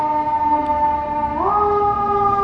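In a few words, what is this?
fire engine siren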